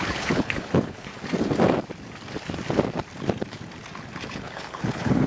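Wind buffeting the microphone in irregular gusts, over outdoor background noise.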